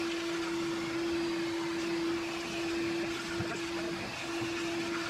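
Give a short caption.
Shop vacuum running steadily: a constant hum with an airy rush of suction through its hose.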